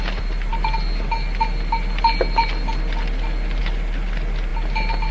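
Goat bells clinking irregularly, several small rings a second, with a few louder clanks a little past one and a half seconds in. A steady low hum runs underneath.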